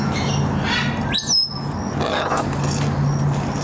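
A bird gives a short, sharp rising chirp about one and a half seconds in. Under it are faint, evenly repeated high chirps and a steady low hum.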